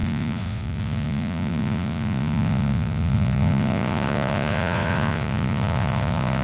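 Off-road 4x4's engine running steadily, its pitch rising a little about three and a half seconds in and easing back.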